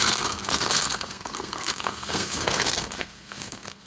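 Crinkling of a silver metallic pouch as a hand rummages inside it to draw letter tiles, rustling irregularly and stopping about three seconds in.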